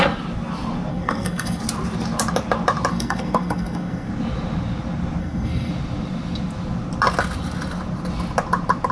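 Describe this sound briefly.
Light clicking, tapping and crinkling of hands working a small spice container open between measurements, in irregular clusters with a few sharper knocks.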